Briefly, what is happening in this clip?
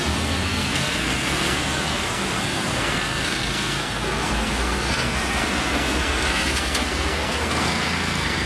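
Road traffic: car and bus engines running, idling and pulling away.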